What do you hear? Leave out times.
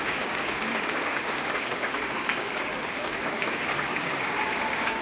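Steady, sustained applause from a theatre full of people clapping together, a dense patter of many hands with no let-up.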